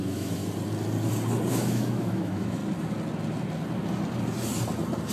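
Cars driving at speed: a steady low engine drone with road noise, and a few faint wind gusts on the microphone.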